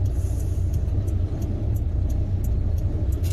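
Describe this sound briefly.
International truck's MaxxForce diesel engine running, heard from inside the cab: a steady low rumble with a few faint clicks over it.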